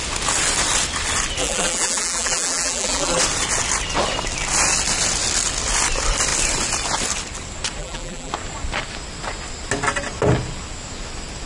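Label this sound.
plastic bag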